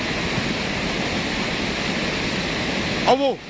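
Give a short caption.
Cold lahar mudflow from Mount Semeru rushing down a river channel: a steady, heavy rushing noise of muddy water and sediment.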